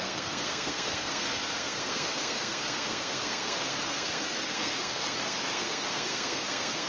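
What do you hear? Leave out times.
Steady, loud rush of a 21 m waterfall plunging into its rock pool, with water also tumbling over boulders in the stream below.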